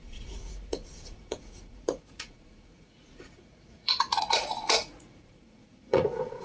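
A table knife scraping sauce across a lavash flatbread in a few soft strokes, then a quick clatter as the knife is set down on the bread about four seconds in, and a louder knock near the end as a glass jar is picked up off the table.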